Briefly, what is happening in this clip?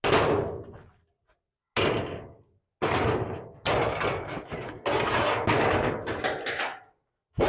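Sharp knocks and bangs from work on a panel.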